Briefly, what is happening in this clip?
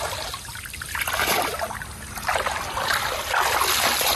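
Water splashing, sloshing and trickling in repeated bursts as a cast net is dragged through shallow pond water and lifted out, water pouring and dripping from the mesh.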